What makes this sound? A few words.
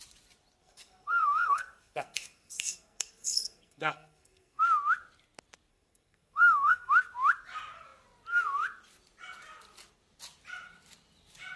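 whistling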